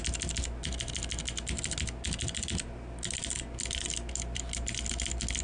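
Cherry MX Blue clicky switches on a Max Keyboard Falcon-8 eight-key macropad, clicking under rapid key presses in quick runs, with a pause of about a second near the middle.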